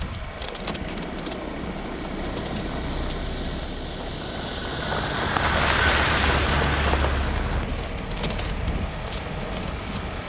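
Off-road vehicle driving along a dirt track, its low rumble overlaid by wind buffeting the microphone, with a louder rush from about five to seven seconds in.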